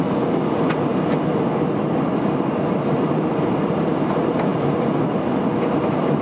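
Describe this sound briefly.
Steady cabin noise inside an Airbus A319 airliner in flight.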